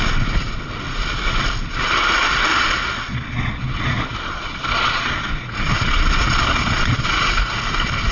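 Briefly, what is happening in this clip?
Skis hissing and scraping over groomed snow during a descent.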